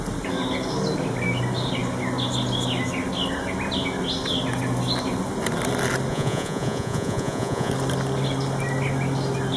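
Small birds chirping in short, quick calls, over a steady low hum that stops near the end.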